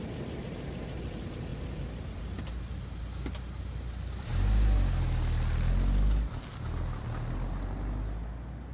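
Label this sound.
car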